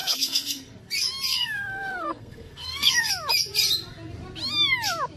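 Cat meowing over and over: four drawn-out meows, each falling in pitch, one about every second and a half.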